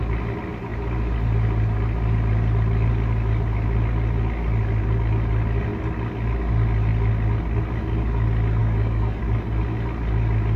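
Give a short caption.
A steady, low machine hum, made of several even tones, running without a break.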